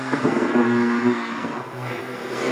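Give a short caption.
VW Golf GTI hill-climb race car's engine revving hard, its pitch climbing through each gear and dropping off at gear changes and lifts for corners, over several passes with abrupt jumps between them.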